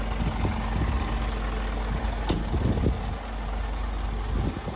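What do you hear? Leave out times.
Scania G410 tractor unit's 13-litre inline-six diesel engine idling steadily, with scattered short knocks and irregular low rumbles over it.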